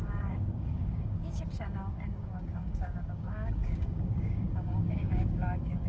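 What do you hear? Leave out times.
Steady low rumble of road and engine noise inside a moving car's cabin, with a woman talking over it.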